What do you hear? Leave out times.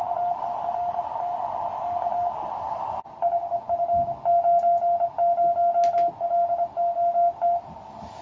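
Morse code (CW) heard on a QCX low-power transceiver's receiver.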